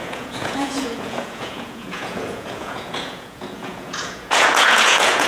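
Low room murmur with faint voices, then a sudden burst of clapping by a group of people about four seconds in, the loudest sound here.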